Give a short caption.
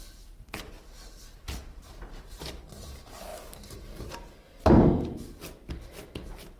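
Hands kneading a large ball of soft yeast dough in an enamel basin: soft taps, squishes and rubbing.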